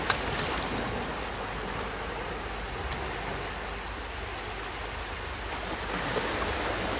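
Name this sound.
ocean waves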